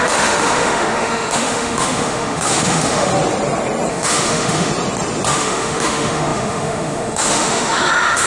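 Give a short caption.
Badminton rally.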